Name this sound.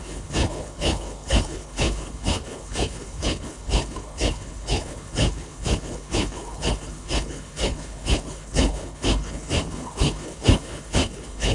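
breathing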